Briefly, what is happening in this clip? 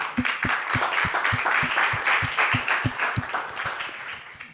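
An audience applauding.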